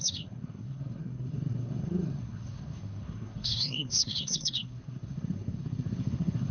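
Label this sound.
canary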